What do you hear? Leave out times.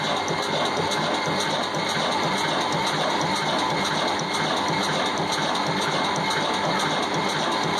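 Old stationary diesel engine of the Ruston Hornsby type, running steadily at idle with an even mechanical rhythm.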